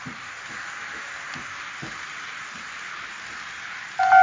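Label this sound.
model railway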